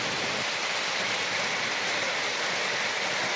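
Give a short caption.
Model trains running on three-rail metal track.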